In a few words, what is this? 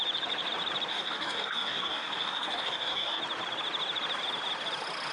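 cricket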